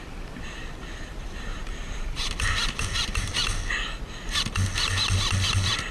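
Airsoft rifle fire: two quick strings of sharp shots, about four and then about five, roughly three shots a second.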